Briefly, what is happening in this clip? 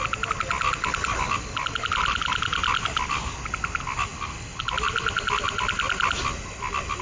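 Frogs calling.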